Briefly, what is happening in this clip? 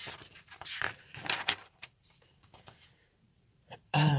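A man's breathy vocal noises, coughing or throat-clearing sounds and mumbling, in a small room.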